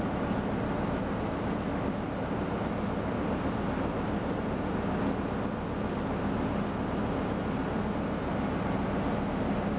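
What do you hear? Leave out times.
Loud, steady engine-room machinery din: a dense mechanical rumble with a fast flutter in the low end.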